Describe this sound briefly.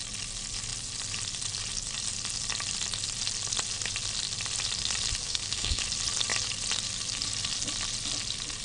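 Butter sizzling in a pan on a gas hob.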